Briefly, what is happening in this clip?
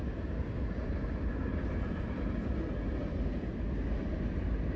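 Mixed freight train rolling past, its cars passing steadily: a continuous, even rumble of steel wheels on rail.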